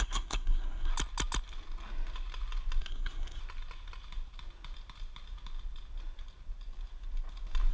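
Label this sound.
paintball marker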